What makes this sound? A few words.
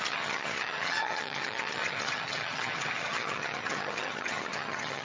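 audience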